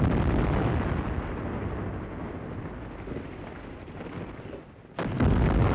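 Two explosions: a sudden blast at the start that rumbles away over several seconds, then a second blast about five seconds in.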